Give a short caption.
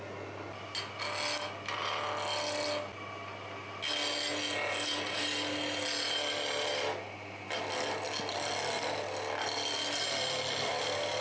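Wood lathe running with a steady hum while a turning gouge cuts the spinning wood cylinder, scraping and shaving in uneven strokes.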